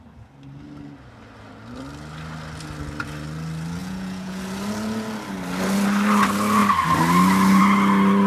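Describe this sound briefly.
Bilcross car engine driven hard on the track, getting louder as it comes near, with its note rising and dipping through gear changes and a rough hiss from the tyres sliding while it is loudest.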